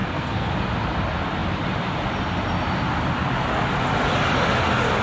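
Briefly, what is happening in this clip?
Street traffic.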